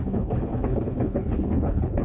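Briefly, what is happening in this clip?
Log flume boat riding up its lift ramp, the lift mechanism rattling and clattering steadily under the hull.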